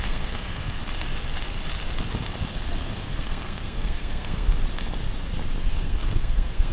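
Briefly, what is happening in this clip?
Pieces of meat sizzling on a hot flat stone slab over campfire embers, with crackling from the fire.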